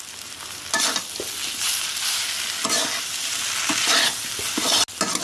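Flat metal spatula scraping and stirring a dry-fried mashed potato filling around a kadhai over a faint sizzle, with a few sharp clinks of the spatula against the pan.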